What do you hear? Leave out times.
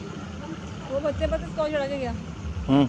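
A person's voice.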